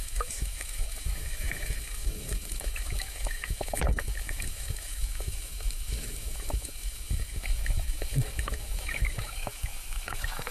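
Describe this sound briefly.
Water heard through a submerged action camera: a steady low muffled rumble with scattered knocks.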